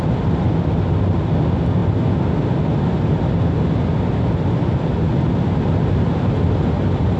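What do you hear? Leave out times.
Steady road and engine noise inside a car's cabin at motorway speed: an even, mostly low rumble with tyre and wind hiss above it.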